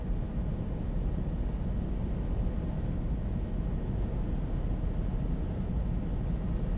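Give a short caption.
Helicopter in steady cruise flight, heard from on board: rotor and engine noise as an even, loud drone with no change.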